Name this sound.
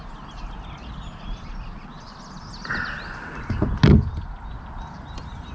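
knock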